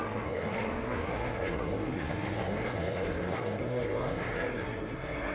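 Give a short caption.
Jet airliners taking off one after another. First an Airbus A321neo's geared turbofans at climb power pass overhead, loud, with a falling whine.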